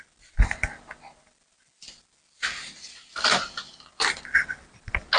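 Paper pattern pieces being handled on a worktable: intermittent rustling and crinkling of paper, denser near the end, with a sharp knock on the table a little under half a second in.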